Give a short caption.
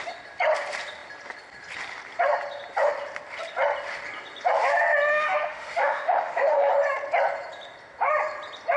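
Rabbit-hunting dogs baying as they run a swamp rabbit's trail: repeated barking calls in bouts with short breaks.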